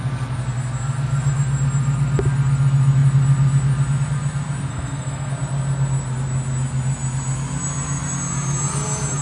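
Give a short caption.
Scorpion SII-2208 brushless electric motor and APC 9x4.7 propeller of a small foam RC delta-wing plane buzzing as it flies fast passes.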